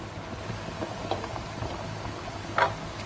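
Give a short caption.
Cubed potatoes and carrot sticks tipped into a wok of chicken pieces, landing as a few short clattering knocks against the pan.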